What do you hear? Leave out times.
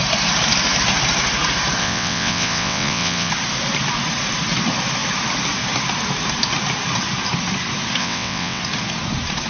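Riding on a 7¼-inch gauge miniature railway train: the carriages' wheels rumble on the rails and the locomotive's engine runs.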